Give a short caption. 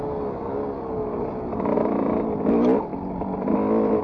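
Kawasaki KX125's single-cylinder two-stroke engine revving up and falling off again and again as the motocross bike is ridden on a dirt track.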